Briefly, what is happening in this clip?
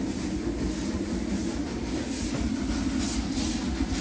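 Steady rushing hiss with a low rumble from a steam locomotive at rest.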